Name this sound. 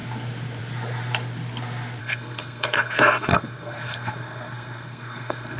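knock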